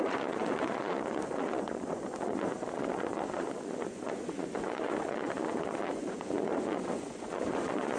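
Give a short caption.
Storm wind buffeting the microphone over the steady rush of heavy surf breaking and washing up a sandy beach, rising and falling with the gusts.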